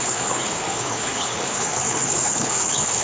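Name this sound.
insects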